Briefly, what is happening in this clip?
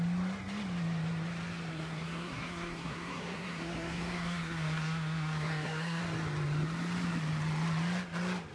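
Nissan Patrol's 2.8-litre diesel engine working a four-wheel drive up a muddy slope.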